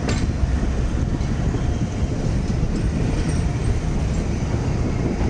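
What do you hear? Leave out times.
Passenger train running along the track, its wheels rattling and clacking on the rails with wind rushing past the open coach doorway.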